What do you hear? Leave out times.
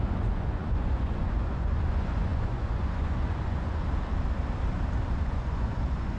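Steady road traffic from cars and buses on a multi-lane city road.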